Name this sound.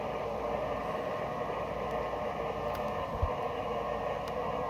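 radio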